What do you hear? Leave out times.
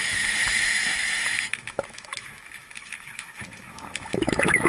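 Scuba diver breathing through a regulator underwater.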